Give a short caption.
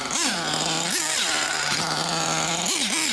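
Kyosho Inferno NEO ST 3.0 nitro RC truggy's small glow-fuel engine revving up and down again and again as the car is driven, its high pitch climbing and dropping with each throttle stab and lift.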